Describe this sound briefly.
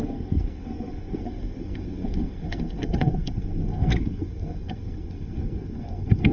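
Muffled underwater water noise on a GoPro in its dive housing: irregular gurgling and swishing over a low rumble as the diver kicks and moves through the water, with occasional knocks.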